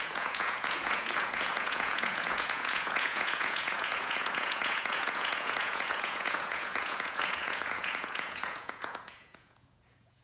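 Audience applauding, a dense patter of many hands clapping that dies away about nine seconds in.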